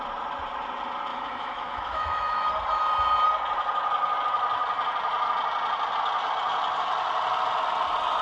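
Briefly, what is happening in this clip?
H0 scale model train running on the layout's track.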